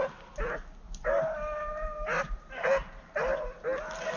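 Rabbit-hunting hounds baying: a string of pitched yelping bays, one drawn out for about a second. It is the cry of hounds running on a rabbit's trail.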